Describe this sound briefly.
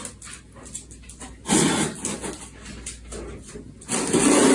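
A dog searching cardboard scent boxes on a tiled floor.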